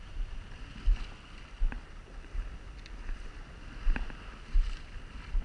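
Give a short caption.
Shallow water sloshing and splashing around a wading angler's legs and landing net.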